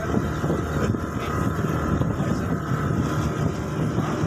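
Motorboat engine running steadily while the boat is under way, with water noise along the hull.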